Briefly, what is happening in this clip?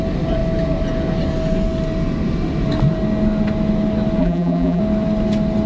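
Airliner cabin noise on the ground: a steady rumble of the jet engines and the aircraft rolling.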